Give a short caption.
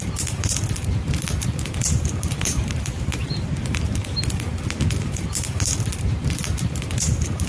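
Wood campfire crackling, with irregular sharp pops and snaps over a low steady rumble.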